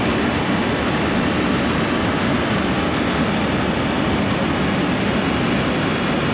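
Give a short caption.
Steady rush of wind on the microphone and road noise from a motorcycle at riding speed, with the Triumph's engine running underneath.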